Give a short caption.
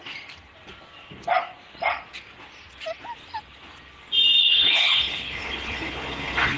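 Indian ringneck parakeets giving short, repeated squawks and chirps.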